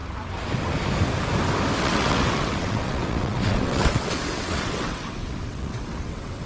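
Small ocean waves breaking and washing up a sandy beach, the surge swelling about half a second in and slowly ebbing away, with wind rumbling on the microphone.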